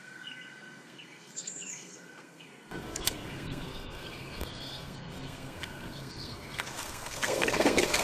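Birds chirping faintly, then a steadier outdoor rush from about three seconds in. Near the end comes a splash at the water's surface as a largemouth bass thrashes beside the boat.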